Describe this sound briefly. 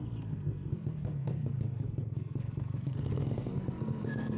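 Vintage trials motorcycle engine revving up and down over and over, its pitch rising and falling.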